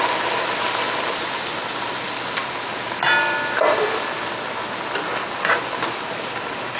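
Pan of beans simmering with a steady sizzling hiss as chicken broth is poured in, then stirred with a spoon; a couple of sharp clacks of the spoon against the pan about three to three and a half seconds in, and another near the end.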